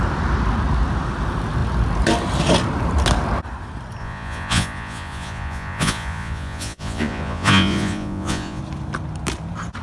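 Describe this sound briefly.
BMX bike riding on concrete: tyres rolling with a steady rush and low rumble, broken by sharp clacks and knocks of tyres and pegs landing on and tapping ledges and steps.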